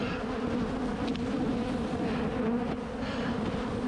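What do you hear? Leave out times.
Swarm of honey bees buzzing around an opened hive, a steady wavering hum close to the microphone from a colony stirred up by the hive being opened.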